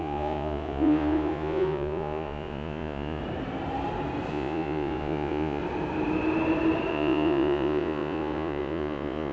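London Underground Jubilee line train (1996 Stock) accelerating: its traction motors give a whine of several tones that rises slowly in pitch, over the rumble of the wheels on the rails.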